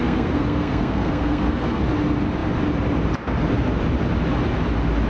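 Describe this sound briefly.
A sawmill line running: log chain conveyors and a PR Forta 630 twin-shaft circular-saw canter, its electric motors and blades turning, make a loud, steady mechanical din with a steady hum.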